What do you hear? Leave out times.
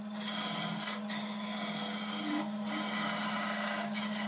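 Wood lathe running with a steady hum while a hand-held turning tool cuts the spinning wooden vase blank.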